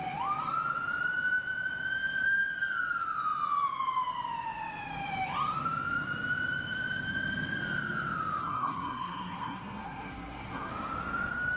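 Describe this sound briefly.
Volvo FL fire engine's diesel engine pulling away.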